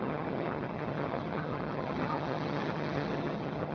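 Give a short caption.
Heavy storm surf breaking and washing up the beach, a steady rush of water, with strong wind buffeting the microphone.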